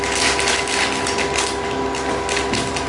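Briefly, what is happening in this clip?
A small mechanism running with a steady hum and rapid, irregular clicking.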